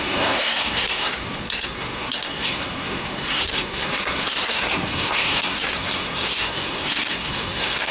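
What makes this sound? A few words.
ratchet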